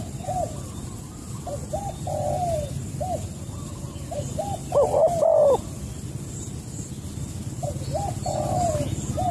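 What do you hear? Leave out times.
Spotted doves cooing.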